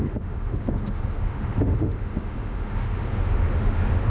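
Steady low rumble of a car driving through city traffic, heard from inside the cabin.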